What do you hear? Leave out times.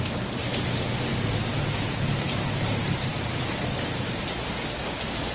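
Steady rain falling on trees and puddles: an even hiss dotted with many individual drops ticking.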